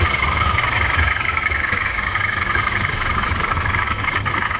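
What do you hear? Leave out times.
OO gauge model trains running on DC power: small electric motors whining and wheels rumbling and clicking along the track.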